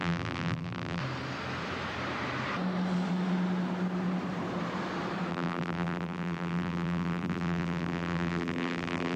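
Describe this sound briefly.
Motor traffic close by: a vehicle engine's low hum that shifts pitch a few times, over steady road noise.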